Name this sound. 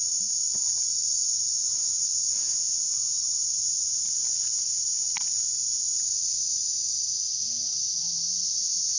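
insects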